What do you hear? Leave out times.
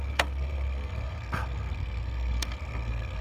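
Wiggers Stiwi 2 Stirling engine running.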